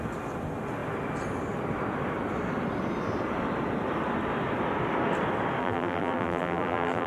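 Jet noise from Aermacchi MB-339 aerobatic jets: a steady, rushing roar with no clear tone, growing slowly louder.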